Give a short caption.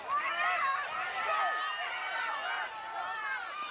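Indistinct voices of spectators talking and calling out, several at once, with no clear words.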